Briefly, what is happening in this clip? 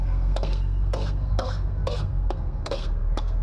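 Irregular sharp knocks and clatters, a dozen or more, over a loud steady low rumble.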